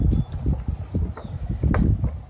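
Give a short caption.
Handling noise from a plastic cold-air-intake airbox as push pins are pressed into it.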